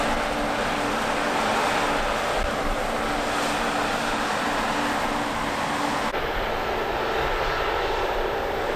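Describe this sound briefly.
New Holland CR-series combine harvester running as it cuts rapeseed: a steady drone of engine and threshing machinery with the rush of the cutting header.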